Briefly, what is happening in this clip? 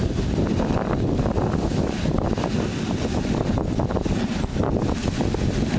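Dog sled running over rough glacier snow: a steady scraping and rattling of the runners and the sled frame, which has no suspension, shaking over the uneven surface.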